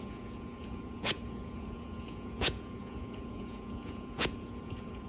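Four short scrapes of a small metal file drawn across the cut ends of a fine-silver wire ring, each one brief and sharp and spaced about a second or more apart. The ends are being filed flush so they close without a gap for fusing.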